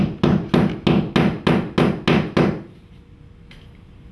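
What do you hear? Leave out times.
Hammer nailing the top edge of a faux stone cladding panel to the wall. There is a single tap.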